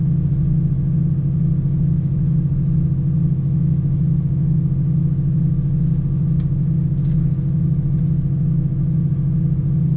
大武鄉南迴鐵路, Dawu Township, Taitung County - Train news broadcast sound
In the train carriage, Train news broadcast sound